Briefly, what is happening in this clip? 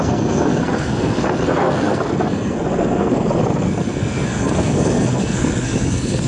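ATR 72-600's twin turboprops at takeoff power, with the steady buzz of the six-bladed propellers, during the takeoff roll.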